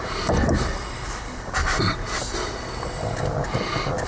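A quiet van cab with the ignition switched on and the engine not yet running: a few faint, short clicks, about half a second in, again just after, and about two seconds in.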